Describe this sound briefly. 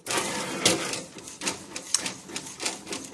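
Coffee latte art printer starting a print.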